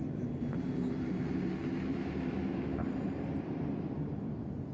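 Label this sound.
rumble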